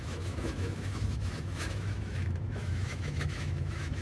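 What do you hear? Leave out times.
Paper towel rubbed and wiped over the oily metal underside of a car by a gloved hand, an uneven scuffing that comes and goes.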